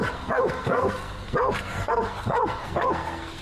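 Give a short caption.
A young mountain cur barking steadily at an opossum cornered in a hollow rotten log. The barks come in four runs of quick, evenly spaced barks, with short pauses between the runs.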